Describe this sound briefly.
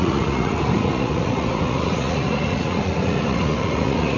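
Propane roofing torch roaring, a loud even rush with several abrupt breaks.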